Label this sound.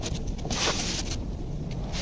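chicken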